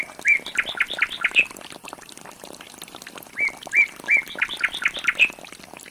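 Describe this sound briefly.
A bird chirping in four spells of quick repeated notes, the loudest sound, over a steady hiss of a thin stream of water pouring from a small pump's pipe onto sand.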